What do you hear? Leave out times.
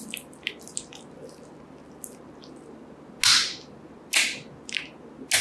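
Hand slapping and smoothing soft, wet reclaimed clay spread on plaster batts.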